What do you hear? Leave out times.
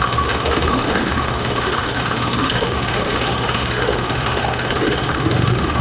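A handheld electric power tool running with a steady whine while its bit cuts into a wooden airgun stock, with many small ticks of wood chips throughout.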